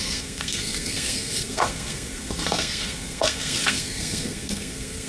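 A few faint, scattered clicks and taps, about five over three seconds, from small tools or parts being handled on a repair bench. Faint high chirping sits behind them.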